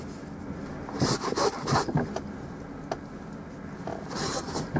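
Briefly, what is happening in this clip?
Cloth rag rubbing over a wet oil painting on canvas to lift paint off for the light areas: soft scrubbing strokes, a few short bursts with quiet stretches between.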